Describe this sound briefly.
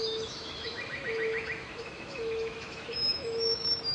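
Rainforest birdsong.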